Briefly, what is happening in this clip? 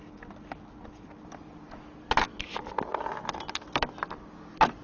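Clicks, taps and light rattles of metal parts of an antique Willcox & Gibbs hand-crank sewing machine being handled.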